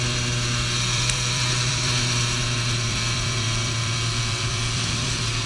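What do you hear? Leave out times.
Onboard sound of an 80cc racing kart engine running hard at speed, loud and steady, its pitch rising and falling gently as the kart brakes and accelerates through the corners.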